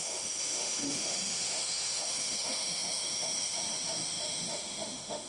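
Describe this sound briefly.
Sound system of a 1:32 Gauge 1 brass model of a Prussian T 9.3 (class 91.3) tank steam locomotive, played through its onboard loudspeaker.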